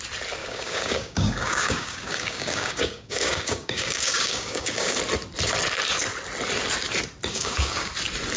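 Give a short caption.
Hands pressing and kneading glossy slime mixed with foam beads and glitter, giving an irregular stream of crackling and clicking.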